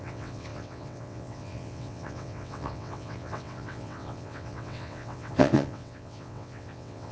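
Soy-sauce braising liquid simmering in a pan, with small bubbling pops over a steady low hum. About five and a half seconds in, two sharp knocks.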